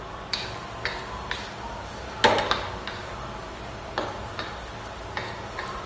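A wooden spatula knocking and scraping against a stainless steel wok while stir-frying chicken and bell pepper: irregular clacks, one louder knock a little under two and a half seconds in.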